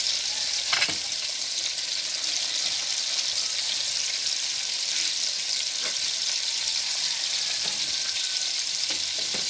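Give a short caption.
Steady hiss of a steaming stainless-steel pot on the stove while it is stirred, with a few sharp clinks of the metal ladle against the pot.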